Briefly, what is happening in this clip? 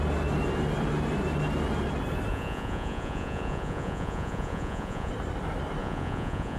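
V/Line VLocity diesel railcar set running into the platform and drawing to a stop, its diesel engines loud and steady. A run of short rising squeaks comes as it slows.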